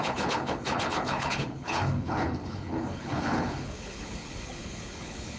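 Hammer tapping rapidly along the bent edge of a curved stainless steel sheet held against a steel bar, several quick taps a second, stopping about one and a half seconds in. Then a few short scraping rubs.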